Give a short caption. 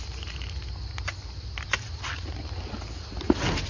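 Rustling and crackling of dry fallen leaves underfoot.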